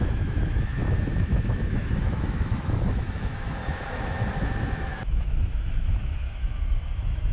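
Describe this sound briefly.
Jeep Wrangler JL driving slowly on a rocky dirt trail.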